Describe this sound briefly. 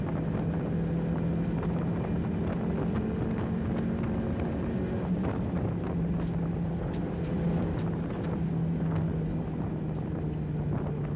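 Mazda Miata's four-cylinder engine running hard at steady high revs on a race track, heard from inside the cabin with wind noise.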